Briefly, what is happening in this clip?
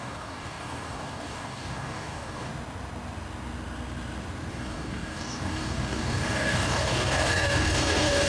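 VIA Rail passenger train drawn by a diesel locomotive approaching and passing.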